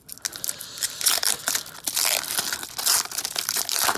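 Foil wrapper of a hockey card pack being torn open and crinkled by hand: irregular crackling tears, loudest in several bursts through the middle.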